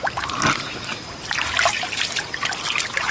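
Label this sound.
water splashing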